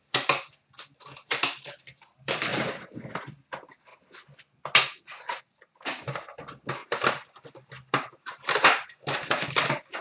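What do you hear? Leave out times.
A sealed hockey card box being torn open and unpacked by hand.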